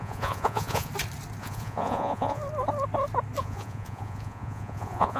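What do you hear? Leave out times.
Chickens clucking close up in several short bouts.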